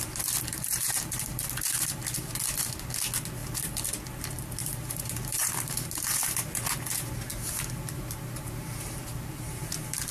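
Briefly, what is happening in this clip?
Gloved hands opening trading-card packs and handling the cards: irregular crinkling and rustling of pack wrappers, with short clicks and slides of cards, over a steady low hum.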